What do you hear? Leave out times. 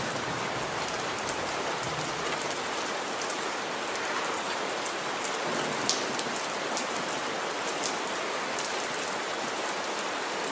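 Gentle, steady rain with no thunder: an even hiss of rainfall, with now and then a sharper single drop ticking.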